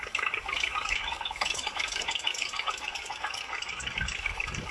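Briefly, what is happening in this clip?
Plastic tyres of a toy tractor and trailer rolling through wet mud and grit, a continuous wet, gritty crackle.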